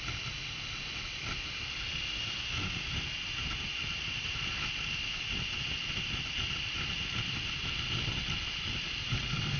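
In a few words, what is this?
motorcycle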